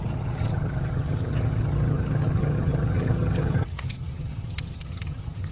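A steady engine-like hum that grows louder, then cuts off abruptly about three and a half seconds in, leaving a quieter stretch with scattered faint crackles and clicks.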